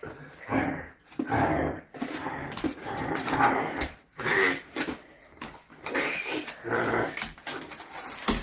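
Dog growling in short bouts while tugging at a piece of cardboard, with cardboard crinkling and ripping in its teeth.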